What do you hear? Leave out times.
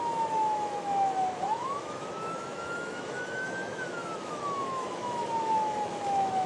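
Police siren wailing, heard from inside the patrol car's cabin: each cycle jumps up, climbs a little more.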